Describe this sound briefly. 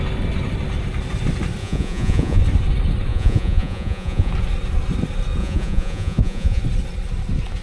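Case IH Magnum 380CVT tractor running under load, pulling a John Deere 2510H anhydrous ammonia applicator bar and nurse tank through the field, with the clatter and rattle of the toolbar and tank running gear.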